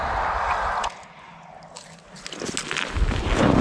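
A steady hiss cuts off suddenly about a second in. After a near-quiet pause, footsteps crunch in packed snow, starting about two and a half seconds in and growing louder toward the end.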